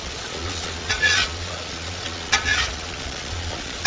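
Butterflied bratwursts sizzling on a Blackstone flat-top griddle while a metal spatula presses them flat, with three short scrapes of the spatula on the griddle about a second and a half apart.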